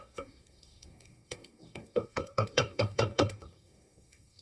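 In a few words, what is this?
spoon stirring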